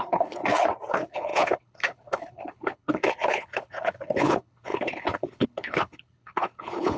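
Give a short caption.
A 2019-20 Upper Deck Allure hockey card box being opened and its foil packs handled and torn open: irregular crinkling, tearing and scraping of cardboard and wrappers.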